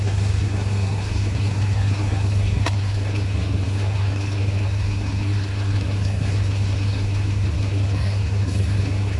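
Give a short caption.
A steady low mechanical hum, as of a motor or fan running.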